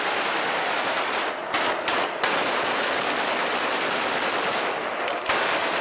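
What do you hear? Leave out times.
Celebratory gunfire: many rifles fired into the air at once in a dense, unbroken barrage of automatic fire.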